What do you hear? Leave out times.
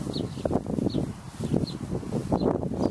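Wind buffeting the microphone in gusts.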